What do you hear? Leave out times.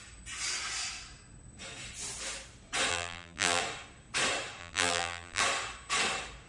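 Automatic silicone tube cutting and bonding machine at work.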